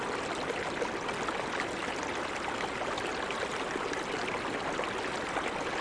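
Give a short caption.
A shallow river runs steadily over rocks in an even rush of water. Light, occasional taps of a knife cutting vegetables on a wooden cutting board sit under it.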